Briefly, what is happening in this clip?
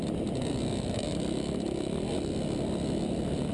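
Off-road dirt bike engine running hard at speed, its note wavering up and down with the throttle, heard muffled from a helmet-mounted camera.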